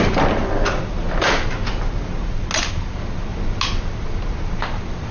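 About half a dozen separate knocks and clicks over a low hum: a door and keys being handled as someone comes into a room, and a light switch clicked on.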